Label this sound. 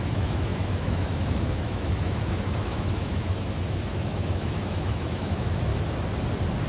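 waterfall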